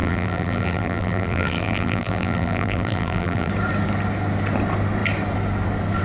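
Close-up sounds of biting and chewing a poppy seed bagel with cream cheese, with a few short crackles as the bread is torn, over a steady low hum.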